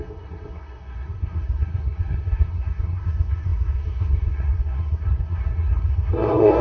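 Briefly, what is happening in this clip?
Freight locomotive's air horn sounding in chords.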